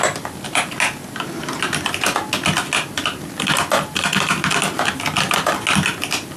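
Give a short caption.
Typing on a Dygma Defy split mechanical keyboard fitted with stock, unlubricated Kailh Speed Copper switches: a quick, uneven run of key clacks with a couple of short pauses. It sounds solid, without hollowness from the case.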